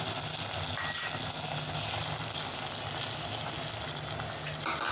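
A spoon stirring and scraping in a metal pot of milky vermicelli and sago payasam, with a steady hiss under it and a couple of clinks of the spoon against the pot near the start.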